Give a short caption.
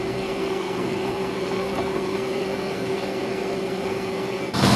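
Pressure washer running steadily.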